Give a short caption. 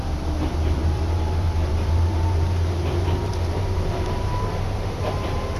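Train running noise heard inside the carriage: a steady low rumble with a faint whine above it, swelling a little early on and easing off after.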